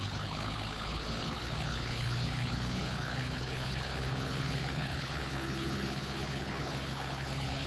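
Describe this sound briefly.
Tractor diesel engines running hard as a Swaraj 855 and an Arjun 555 pull against each other, with crowd voices behind.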